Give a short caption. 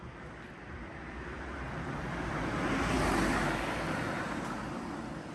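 A road vehicle passing by.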